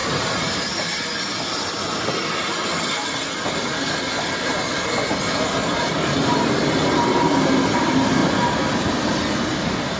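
Steam-hauled heritage train running on the line: a steady rush of running noise that grows louder in the second half, with a faint high squeal as it swells.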